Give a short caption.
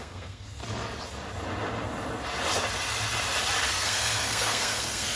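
Oxy-acetylene cutting torch hissing steadily as its oxygen jet burns through steel plate.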